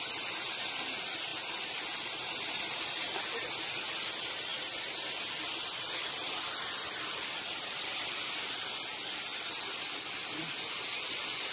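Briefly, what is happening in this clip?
A steady hiss of noise with no distinct events in it.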